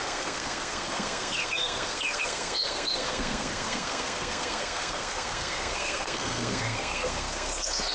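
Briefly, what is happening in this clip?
Steady rushing noise, like running water.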